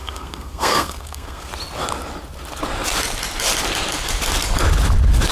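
Dry leaves rustling and crunching, with clicks and knocks of the rifle being handled, busiest in the second half and with low bumps a little after halfway. A single short rustle or knock comes about a second in.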